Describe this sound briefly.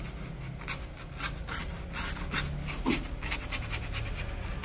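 Paintbrush scrubbing and dabbing acrylic paint onto canvas in many short, faint scratchy strokes, over a steady low hum.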